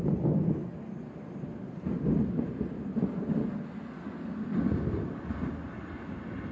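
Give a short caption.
Thunder rumbling.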